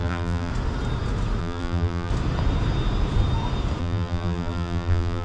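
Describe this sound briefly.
Steady city street ambience: a low, even rumble of distant traffic with no distinct events standing out.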